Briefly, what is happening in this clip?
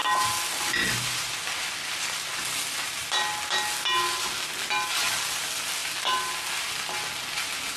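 Sliced mushrooms frying in oil in an enamelled pot with a faint steady sizzle, while a wooden spoon stirs them, scraping and knocking against the pot.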